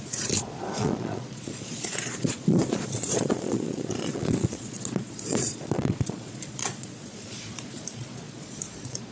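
Kittens suckling at their mother cat and shifting in her fur close to the microphone: irregular soft smacks, clicks and rustles, busiest between about two and a half and five and a half seconds in.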